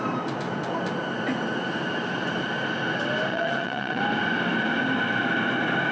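Onboard sound of a JR East E233-8000 series electric train, heard from inside motor car MoHa E233-8223: the traction inverter whines with steady high tones over the running noise. From about three seconds in, a rising tone climbs as the train accelerates, and the sound slowly grows louder.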